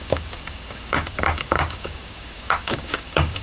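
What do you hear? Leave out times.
Strawberry-shaped silicone pop-it fidget toy with its bubbles pressed one at a time by a fingertip.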